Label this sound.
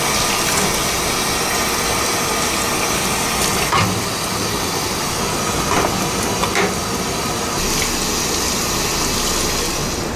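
running water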